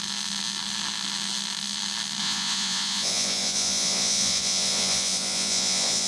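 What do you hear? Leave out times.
Hobart Handler 140 MIG welder tack-welding motor mount brackets into a car's engine bay.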